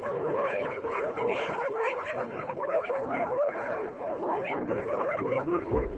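Many spotted hyenas giggling at once: a loud, dense chorus of short, overlapping rising-and-falling calls, the excited giggling of a clan mobbing a lion.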